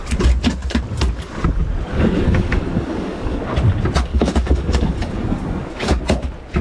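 Wind buffeting the microphone in a heavy, gusting rumble, broken by many short knocks and clicks.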